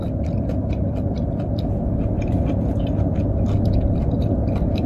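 Close-up chewing of fried food: scattered soft wet clicks and smacks of the mouth, over a low steady hum inside a car.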